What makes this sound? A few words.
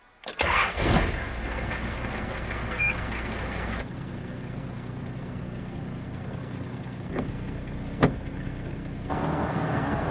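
car engine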